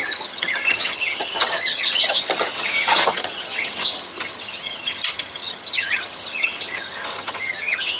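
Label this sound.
rifle handling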